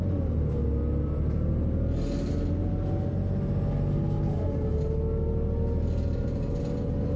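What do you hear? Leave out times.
Cummins Westport ISL G natural-gas inline-six of a 2008 New Flyer C40LF bus heard from inside the cabin, pulling the bus along.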